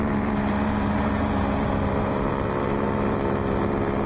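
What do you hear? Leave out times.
Paramotor engine and propeller running steadily in flight, one even drone.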